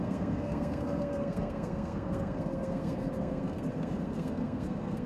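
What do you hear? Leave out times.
Car driving along a road: a steady rumble of road and engine noise, with a faint whine that slowly drops in pitch.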